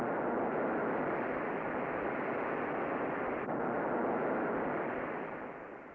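Solid-propellant rocket motor firing while spinning on a test rig, a steady rushing noise. It fades away near the end as the motor burns out.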